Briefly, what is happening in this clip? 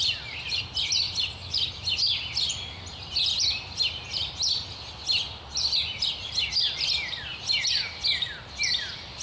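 A chorus of small birds chirping continuously, many rapid short chirps that each slide downward in pitch, over a low steady hum.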